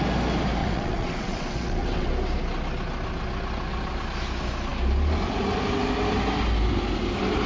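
Diesel bus engine running with a steady low rumble, swelling briefly about five seconds in.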